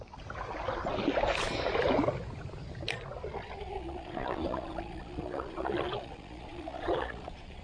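Water sloshing and splashing near the surface as a just-released smallmouth bass is let go, then a spinning reel cranked steadily, its gears giving a steady whirring hum for a few seconds before stopping.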